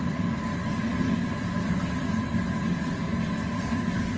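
Tap water running steadily into a bathroom sink while a reusable makeup-remover pad is rinsed under it, cut off suddenly near the end.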